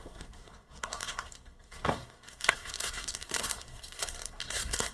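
Plastic wrapping on a trading card box and its packs crinkling as it is torn open by hand, in irregular crackles with one sharper crackle about halfway through.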